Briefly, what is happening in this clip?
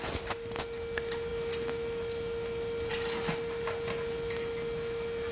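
A steady high-pitched electrical hum runs throughout, with scattered light clicks and scratches.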